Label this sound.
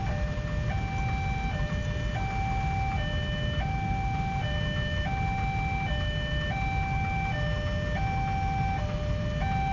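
level crossing alarm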